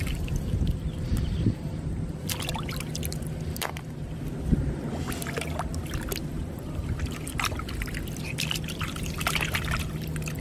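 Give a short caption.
Hands sloshing and splashing in shallow muddy water, groping among water plants for snails, with water trickling off them and several sharp little splashes. A faint steady low hum runs underneath.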